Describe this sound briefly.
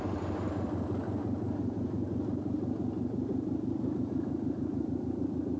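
Diesel-electric multiple unit passing on the line, its diesel engine throbbing steadily under the sound of the wheels on the rails. The engine sound dips a little.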